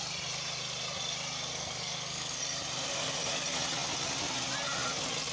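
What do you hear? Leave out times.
7.5 hp petrol engine of a power weeder running steadily while its rotary tines till the soil.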